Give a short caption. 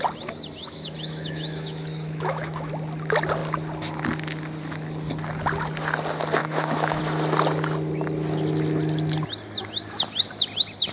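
Mallard ducklings dabbling and splashing at the water's surface, with high thin peeping calls now and then.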